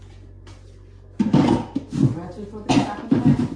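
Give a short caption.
A metal spoon tapping lightly against an aluminium saucepan a few times.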